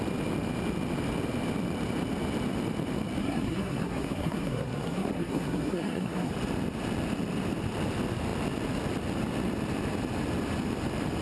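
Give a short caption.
Suzuki V-Strom 1000 motorcycle on the move at a steady road speed: its V-twin engine and the ride noise make one constant, loud drone, without revving or gear changes.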